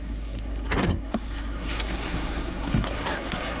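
A click about a second in, then a small electric motor in the car's door whirring for about two seconds, over a steady low hum from the car.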